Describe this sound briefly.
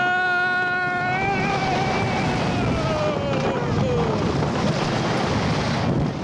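A rider's long scream as a wooden roller coaster goes down a drop.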